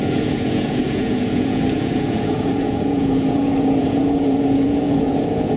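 Offshore racing powerboat running at speed, its engines giving a steady, even drone.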